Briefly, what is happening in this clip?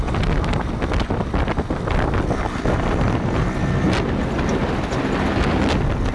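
Heavy wind buffeting on the microphone of a moving motorcycle, over the steady running of the motorcycle engines on the road.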